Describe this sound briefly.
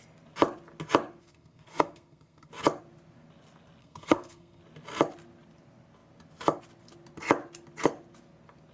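Kitchen knife cutting a carrot into thin strips on a wooden cutting board.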